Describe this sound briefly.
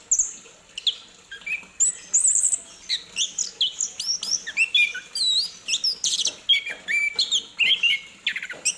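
Caged chestnut-capped thrush (anis kembang) singing nonstop: a fast, varied stream of high whistles, chirps and quick glides, phrase after phrase with only short pauses.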